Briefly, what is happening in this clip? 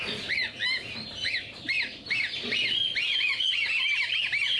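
Chorus of baby goslings and ducklings peeping: a dense, continuous run of quick, high chirps.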